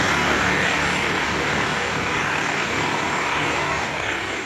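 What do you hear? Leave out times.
Farm tractor's diesel engine running close by under load as it tows a stuck dump truck on a chain.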